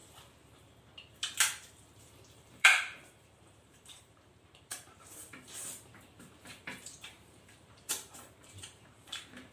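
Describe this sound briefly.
Eating sounds: a man slurping and chewing stir-fried instant noodles, with chopsticks clicking and scraping on a plate. The noises come in irregular short bursts.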